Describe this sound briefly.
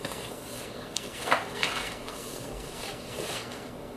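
Handling of a picture book's paper pages: a few short rustles.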